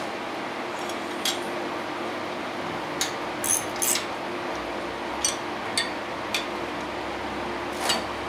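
A wrench and bolts clinking against a steel turbo mounting bracket as it is bolted to the engine block: about eight short, sharp metallic clinks at irregular intervals, over a steady low hum.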